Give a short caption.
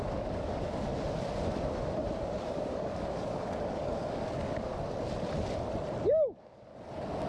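Whitewater rapids rushing steadily around a slalom kayak.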